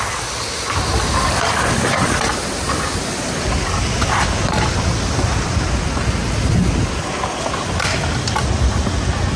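Stunt scooter wheels rolling on concrete paving, a steady low rumble with wind on the microphone. Several sharp clacks come through it.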